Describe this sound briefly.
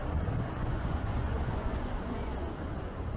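Town street ambience: a steady low rumble of distant traffic, with passers-by talking.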